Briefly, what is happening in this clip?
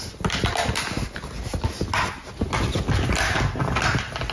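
French bulldog puppies chewing and batting an empty plastic water bottle, the plastic crinkling and clattering in quick, irregular clicks.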